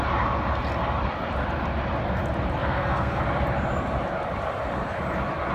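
Steady low vehicle rumble, its deepest part falling away about one and a half seconds in.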